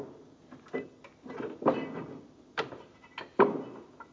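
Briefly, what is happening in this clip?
Irregular clicks, knocks and short metallic clinks from hands working on a tractor's fan drive and belt sheaves.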